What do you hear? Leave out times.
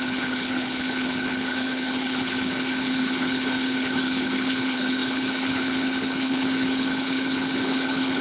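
Prestige Regal 750 W mixer grinder running at full speed, grinding dal into powder in its steel jar: a steady motor whine over a grainy grinding noise.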